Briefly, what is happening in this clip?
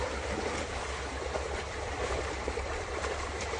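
A crowd of large fish thrashing and leaping in the shallow water of a drawn-in fishing net: a continuous churning splash with many small slaps and spatters.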